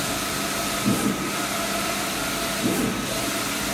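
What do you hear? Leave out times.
Large-format inkjet printer running as it prints a banner.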